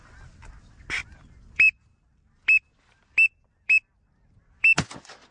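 Five short, sharp high-pitched peeps at uneven spacing, like a whistle call, then a shotgun shot about four and a half seconds in, with a short echo trailing after it.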